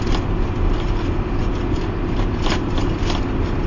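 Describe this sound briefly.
Truck cab interior at highway cruising speed: a steady engine and road drone with a constant hum, and many small rattles and clicks from the cab.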